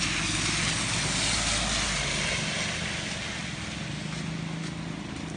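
Motor traffic passing on a wet street: a steady engine hum under a swelling hiss of tyres on wet pavement, which fades after about three seconds.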